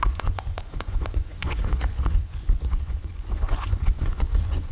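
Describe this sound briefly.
Irregular close-up taps and clicks over a steady low rumble.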